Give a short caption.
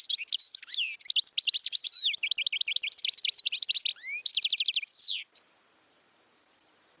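European goldfinch singing in four long bouts of rapid high notes and trills.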